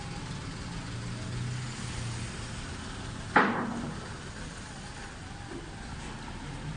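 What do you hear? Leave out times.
Diesel engine of a Mitsubishi Colt Diesel Canter truck running at low speed as the truck maneuvers.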